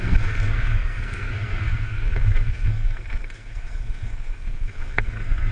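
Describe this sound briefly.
Wind buffeting and rumbling on an action camera's microphone during a fast ride over rough ground, with scattered knocks and rattles from the bumps.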